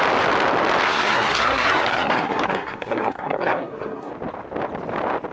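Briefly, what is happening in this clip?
Strong storm wind buffeting a helmet-mounted camera's microphone on a downhill mountain-bike ride.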